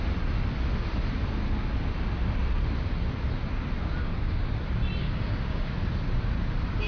居安公園, Da’an Dist., Taipei City - In the park entrance
End of working hours, Footsteps and Traffic Sound